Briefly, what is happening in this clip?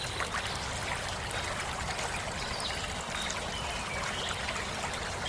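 Shallow rocky forest stream babbling and trickling steadily over stones and small cascades, with small birds chirping now and then.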